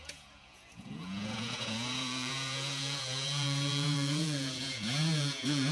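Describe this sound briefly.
Dirt bike engine revving up and down under throttle while climbing a rutted trail, its pitch repeatedly rising and falling.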